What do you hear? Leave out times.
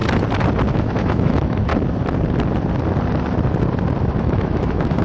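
Jet boat running at speed on a river, its steady engine and water noise mixed with heavy wind buffeting the microphone.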